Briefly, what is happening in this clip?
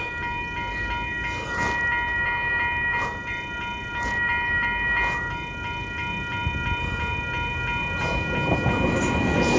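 Level crossing warning bell ringing rapidly and steadily while an Auckland AM class electric train approaches.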